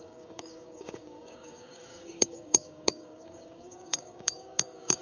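Hatchet head striking a metal tent peg to drive it into snow-covered ground: eight sharp metallic clinks, a group of three and then five, about three a second, starting about two seconds in.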